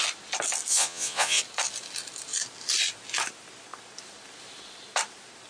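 Single-use sheet-mask sachet torn open at its notch by hand, with crinkling and ripping in a run of short bursts over the first three and a half seconds and one more crackle near the end.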